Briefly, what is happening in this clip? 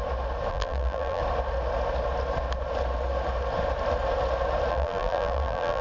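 Steady wind rumble on a handlebar-mounted action camera's microphone as a road bike rolls along at speed, mixed with tyre and road noise.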